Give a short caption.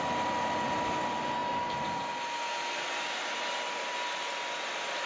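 Case IH Steiger 420 four-wheel-drive tractor's diesel engine running under load as it pulls a 16-row corn planter across the field, with a steady high whine over the engine. The sound grows louder as the tractor comes close.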